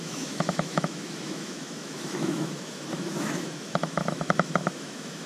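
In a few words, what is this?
fishing reel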